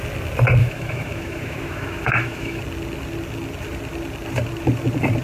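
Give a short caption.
Fired clay bricks knocking together as they are handled and stacked by hand.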